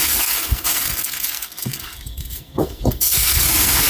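Aluminium foil crinkling and rustling as it is crumpled and folded by hand around a joint of meat. There are two sharp crackles a little under three seconds in, then more steady crinkling.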